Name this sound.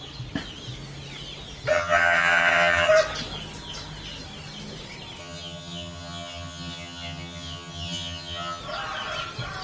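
rooster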